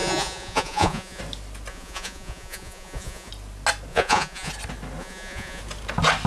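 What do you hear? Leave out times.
Scattered knocks and clinks of a Tandberg Sølvsuper 12 radio amplifier's metal chassis and panels being handled and shifted on a workbench.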